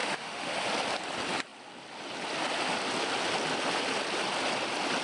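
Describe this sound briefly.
Small mountain creek rushing and splashing over rocks, a steady loud rush of water.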